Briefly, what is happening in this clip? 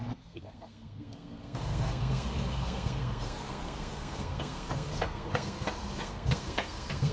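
Toyota forklift's engine running as it carries and moves a heavy log slab, with people's voices in the background.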